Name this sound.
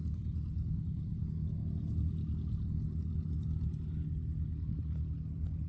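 aircraft engine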